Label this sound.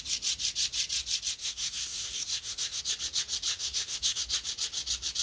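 sanding block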